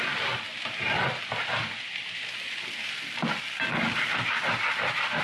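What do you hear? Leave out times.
Diced home-fried potatoes sizzling in oil in a stainless steel skillet, scraped and turned over with a plastic spatula in irregular strokes.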